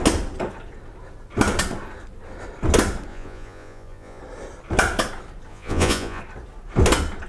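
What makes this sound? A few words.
kick starter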